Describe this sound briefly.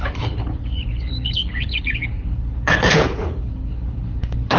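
Miniature DIY tractor with a rotary cultivator: a low steady engine-like hum with a few clicks as the implement is handled.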